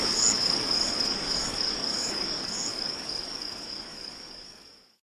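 Crickets chirping: a steady high trill with a sharper chirp a little more than every half second, fading out about four and a half seconds in.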